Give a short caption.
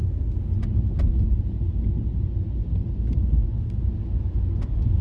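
A car being driven.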